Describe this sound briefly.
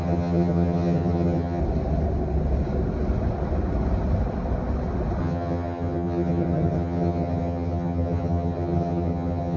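Steady low rumble of tyre and engine noise heard inside a car cabin while driving at motorway speed.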